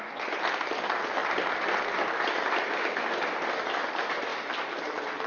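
An audience applauding: many people clapping together in a steady, dense applause.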